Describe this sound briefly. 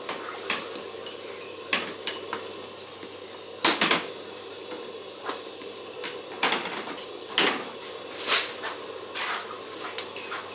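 Hands squeezing and mixing sliced raw meat in a stainless steel bowl and a ceramic bowl.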